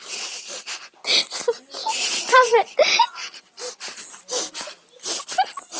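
Wheezy, breathy giggling in short bursts with a few high squeaky notes: a woman imitating a girl's laugh.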